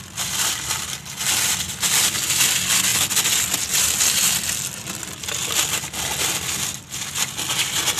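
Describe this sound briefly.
Thin plastic sheet crinkling and rustling as hands wrap it around the engine's wiring and sensor connectors to keep water out before the engine is washed, with a few brief pauses.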